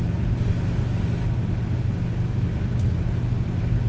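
A steady low hum with no speech, and a single faint click about three seconds in.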